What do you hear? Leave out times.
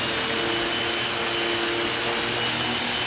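Angle grinder grinding the riveted metal roof of a caboose: a steady high whine with grinding noise.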